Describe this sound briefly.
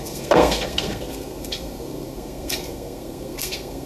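Grooming scissors snipping through an Airedale Terrier's wiry coat.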